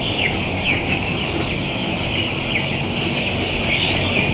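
A large flock of nine-day-old broiler chicks peeping: a steady, high chorus of many overlapping cheeps.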